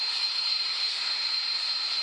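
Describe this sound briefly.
Boeing 777-300ER's twin GE90 turbofan engines at taxi power: a steady jet whine with a piercing high fan tone over a broad hiss.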